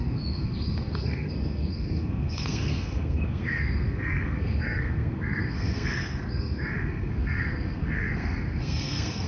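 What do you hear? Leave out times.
Birds calling.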